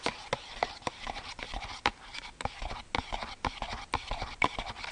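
A paint mixing stick scraping and clicking against the walls of a plastic mixing cup in a quick, irregular run, stirring single-stage paint together with its hardener and reducer.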